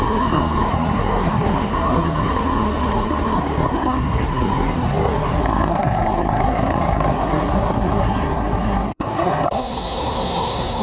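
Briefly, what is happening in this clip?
A 6.5 hp rental kart's engine running at race pace, heard onboard, its pitch rising and falling with the throttle.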